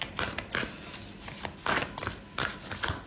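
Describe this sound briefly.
A deck of oracle cards being shuffled by hand: a long run of irregular quick clicks and snaps as the cards slide and slap together.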